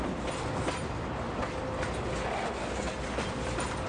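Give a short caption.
GE C40-8 diesel freight locomotives running under power, their 16-cylinder engines a steady rumble.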